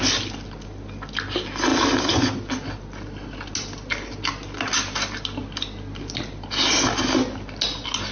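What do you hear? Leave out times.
Close-miked eating of spicy braised duck heads by hand: wet chewing and smacking with many small clicks of teeth on bone, and a couple of longer sucking spells.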